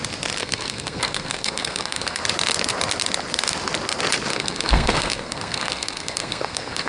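Small wood campfire of dry twigs and kindling crackling and popping as the fresh sticks catch, with dense sharp pops in the middle and a single low thump a little past halfway.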